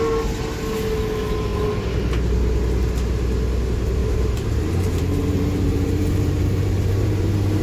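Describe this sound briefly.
Diesel bus engine running under way.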